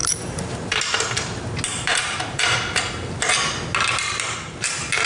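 Clamps on a kingpin and upright rig being cranked down by hand to hold the caster angle so it doesn't slip: an irregular run of clicks and clinks, about three a second, some of them ringing briefly.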